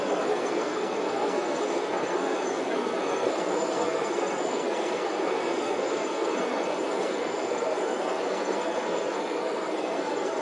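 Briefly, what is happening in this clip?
Jet noise from a Boeing 777-9's two GE9X turbofans as it flies its display.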